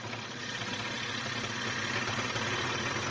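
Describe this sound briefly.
Makita scroll saw running steadily, its reciprocating blade cutting through wood.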